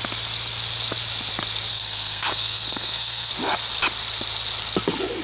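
Hot oil sizzling steadily in a metal wok, with a few sharp pops in the middle.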